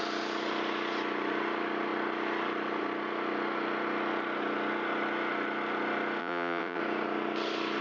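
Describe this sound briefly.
Honda engine of a Kränzle B 270 T pressure washer running steadily, with the hiss of the high-pressure water jet from a rotary nozzle striking paving stones.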